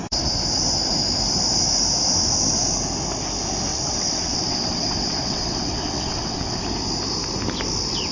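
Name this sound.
insects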